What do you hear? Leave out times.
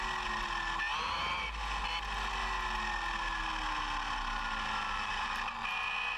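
Arrma Typhon 6S RC buggy's brushless electric motor and drivetrain whining, heard from on board, rising and falling in pitch several times as the buggy speeds up and slows on the road. A steady low rumble runs under the whine.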